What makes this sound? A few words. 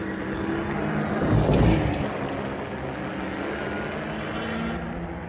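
vehicle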